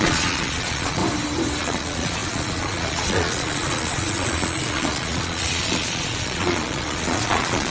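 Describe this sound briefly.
Lamp-cover blow forming machine at work: a steady hiss of air and machinery.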